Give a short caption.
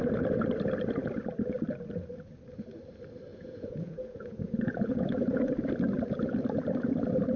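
Scuba regulator exhaust.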